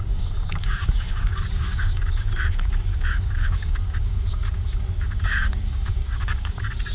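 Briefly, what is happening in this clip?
Jeep Wrangler driving, heard from a mounted camera: a heavy, steady low rumble of road and wind noise, with scattered rattles and a few sharp clicks.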